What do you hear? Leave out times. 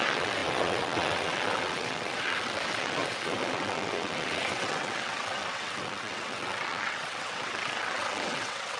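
Eurocopter EC135T2 helicopter hovering and manoeuvring low: its twin turboshaft engines whine steadily over the main rotor and Fenestron shrouded tail rotor. The sound swells and eases slowly as the helicopter turns and moves.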